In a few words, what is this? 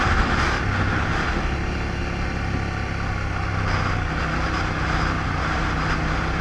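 motorcycle engine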